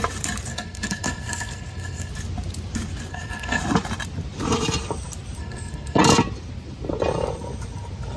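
Charcoal briquettes scraping, crunching and clinking on a cast-iron Dutch oven lid as a metal lid lifter works the coals, with one loud metal knock about six seconds in as the lifter catches the lid.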